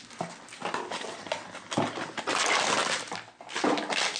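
Foil blind-box bag crinkling as it is handled, loudest about halfway through, with a few light clicks before it.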